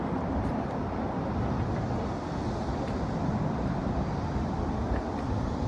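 Steady low outdoor rumble of ambient noise, even throughout with no distinct events.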